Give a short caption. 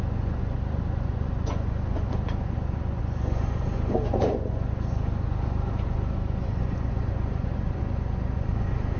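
Valtra A93 diesel tractor engine running steadily at just over 1000 rpm, driving the hydraulics of an FTG Forest FB42 log-trailer crane as it is worked, with a few sharp clicks and knocks from the crane.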